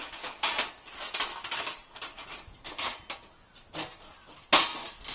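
Metal clicks, taps and scrapes of a wire oven grate being fitted into an older steel Coleman folding camp oven, with one sharp clack a little before five seconds in.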